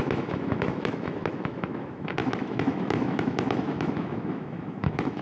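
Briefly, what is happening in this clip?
Fireworks display: shells bursting in a rapid, irregular string of sharp bangs.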